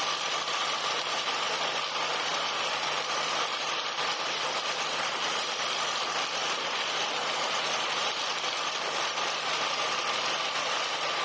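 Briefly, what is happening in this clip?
Borewell drilling rig running steadily: a continuous, loud machine noise with a constant hum and no change in pitch.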